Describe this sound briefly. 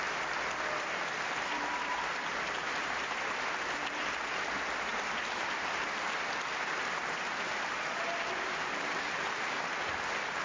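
Large concert-hall audience applauding steadily.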